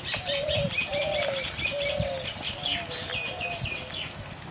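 Birds calling: a low call repeated about twice a second, over quick runs of high chirps that stop near the end. A few faint knocks sound underneath.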